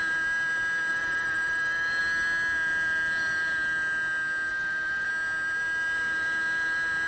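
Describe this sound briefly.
Bixler 1.1's 2620 1900kv brushless outrunner motor and propeller running at cruise, heard from the onboard camera as a loud, steady high whine.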